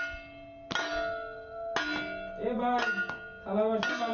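Metal plate struck as a makeshift gong about once a second, each hit ringing on like a bell. A voice starts singing along from a little past halfway.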